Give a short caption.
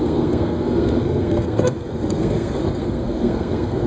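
Car interior road noise while driving on wet city pavement.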